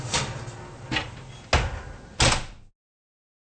Sound effects > Objects / House appliances
baking-tray-inserting-into-oven
A baking tray sliding onto oven rails. Recorded with Zoom H6 and SGH-6 Shotgun mic capsule.
tray, kitchen, baking, oven